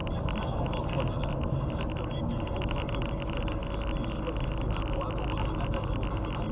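Car driving slowly up a snowy road, heard from inside the cabin: a steady low engine hum with constant tyre noise on the snow-covered surface.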